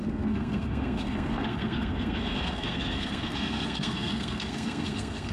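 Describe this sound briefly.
Loaded manual pallet jack rolling across a concrete driveway: a steady rumble from its wheels, with a few sharp clicks along the way.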